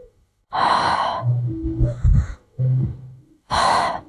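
A woman breathing hard with effort during crunch-style reaches: a loud breath out about a second in and another near the end, with fainter breathing between.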